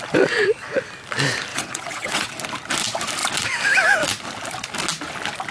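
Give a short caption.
A dog wading in a shallow vinyl frame pool, water splashing and sloshing irregularly around its legs as it bites and tugs at the pool's wall.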